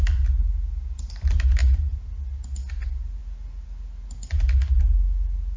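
Computer keyboard keys and mouse buttons clicking in a few short, scattered groups, each group with a dull low thump.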